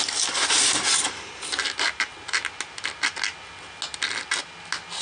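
A sheet of cardstock rustling and scraping as it is handled, with a needle and thread rubbing against the paper: irregular light scratches and taps.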